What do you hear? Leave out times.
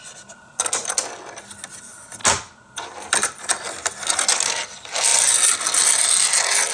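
A plastic Micro Machines racing playset being handled: tiny diecast race cars and plastic track parts clicking and knocking against each other, broken by several longer stretches of rattling from the set's plastic mechanism.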